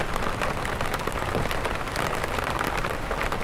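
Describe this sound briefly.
Light rain falling on an umbrella overhead: a dense, steady spatter of small drop taps.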